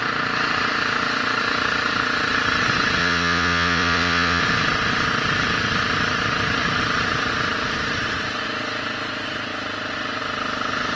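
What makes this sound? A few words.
vehicle engine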